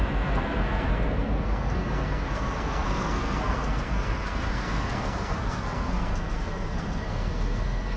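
Steady rushing noise of a bicycle being ridden along a city sidewalk: wind over the microphone mixed with street traffic.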